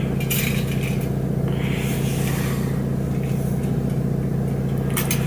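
Bicycle spokes lightly clicking and scraping against the rim and each other as they are threaded through the spoke holes during wheel lacing, with a few clicks about half a second in and several near the end, over a steady low hum.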